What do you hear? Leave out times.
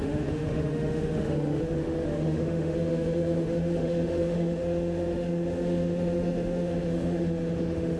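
Ski-Doo snowmobile engine running at a steady trail-cruising pace under the rider, its pitch holding almost level with small rises and dips.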